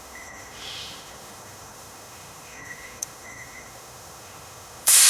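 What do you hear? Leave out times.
AirForce Texan SS .457 big bore air rifle with TX2 valve firing light 122-grain bullets.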